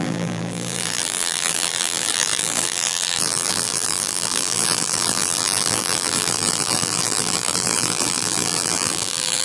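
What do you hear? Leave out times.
Angle grinder with a polishing pad running against a steel knife blade.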